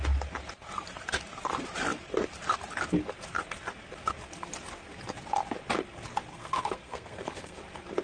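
Close-up eating sounds of hard, chalky pieces coated in thick white creamy paste being bitten and chewed: irregular sharp crunches, a few each second, with wet, sticky mouth noises between them.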